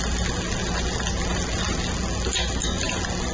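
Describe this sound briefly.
Electric stand mixer running steadily at low speed as it beats whipped cream.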